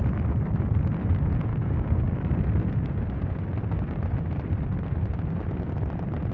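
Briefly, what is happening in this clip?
Rocket engines firing at liftoff: a deep, continuous rumble with dense crackle.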